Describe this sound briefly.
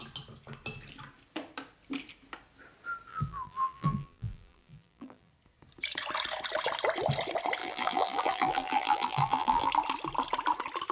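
Scattered clicks and knocks of handling at the table.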